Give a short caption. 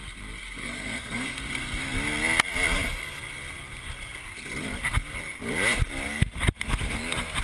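Two-stroke enduro dirt bike engine heard from the bike itself, revving up and easing off over and over as it is ridden along a bumpy dirt track. Wind rushes over the microphone, and sharp knocks come from the bumps.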